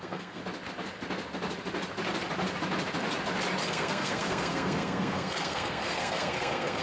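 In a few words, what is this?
steam locomotive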